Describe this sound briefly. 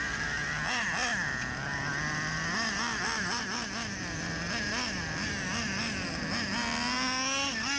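Small nitro glow engine (Traxxas 3.3) of an RC monster truck running at high revs during break-in, with the wheels spinning free.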